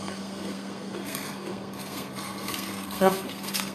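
Crispy banana chips being chewed with the mouth closed: faint, scattered crunches over a steady low hum.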